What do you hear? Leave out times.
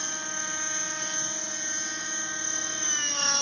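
Align T-Rex 600N radio-controlled helicopter in flight, its nitro glow engine and rotor making a continuous high whine.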